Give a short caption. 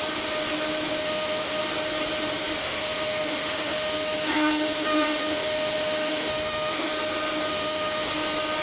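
Mini CNC router's 500 W spindle running steadily with a fixed whine while its 4 mm bit carves a wooden relief panel.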